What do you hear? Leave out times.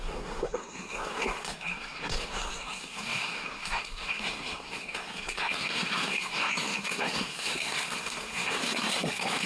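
Walking through woodland undergrowth: irregular footsteps with dry leaves and twigs crackling and brush rustling.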